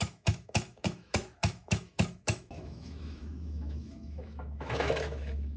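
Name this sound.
whisk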